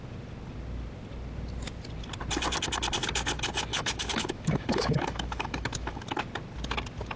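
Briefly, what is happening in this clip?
Ratchet wrench clicking in rapid runs as it turns a nut onto the engine mounting stud at the transmission bell housing.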